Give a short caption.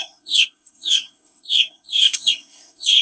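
Chicks peeping.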